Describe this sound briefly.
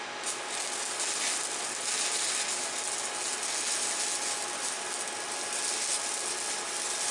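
Stick-welding arc on thin 1/16-inch exhaust pipe, a small electrode at about 35 amps, crackling and hissing in two runs.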